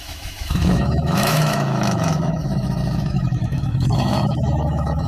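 A Subaru WRX's turbocharged flat-four engine fires up about half a second in, revs briefly, then runs steadily through its exhaust. It is being run to trace a whine that the owners think sounds like the timing belt rubbing on something.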